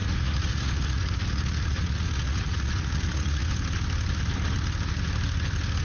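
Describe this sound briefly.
Tractor-driven wheat thresher running steadily: the tractor engine's low drone under the thresher's hum.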